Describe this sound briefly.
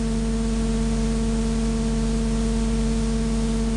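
Steady electrical hum with a ladder of overtones over a faint even hiss, unchanging throughout.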